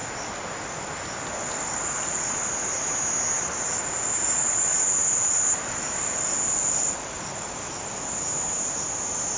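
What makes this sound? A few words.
insects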